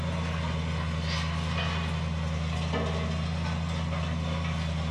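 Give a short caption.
Pickup truck engine running at a low, steady note while towing a steel land plane, with the scrape and crunch of gravel under the steel beams.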